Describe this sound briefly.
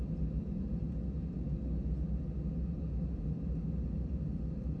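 Steady low rumble inside the cabin of an Airbus A320-200 taxiing: the jet engines running at idle and the airframe rolling along the taxiway.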